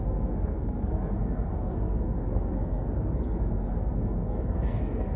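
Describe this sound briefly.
Steady low background rumble of room tone with a few faint ticks; no speech.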